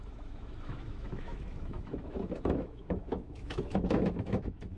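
Steady wind and water noise on a small boat, then, from about two seconds in, a run of knocks and clatter as things are handled on the deck.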